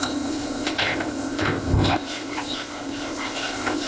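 A spatula scraping and knocking in a frying pan: a sharp clack about a second in, a dull knock about two seconds in, and lighter scrapes and taps. A steady low hum runs underneath.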